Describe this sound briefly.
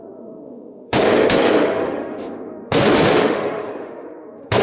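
Palmetto AR-10 Gen3 rifle firing .308 rounds, shots fired in quick groups of two to four.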